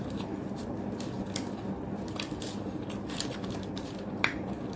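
A person chewing a bite of bread-like food close to the microphone: a run of small, sharp, crisp clicks, one sharper near the end, over a steady low hum.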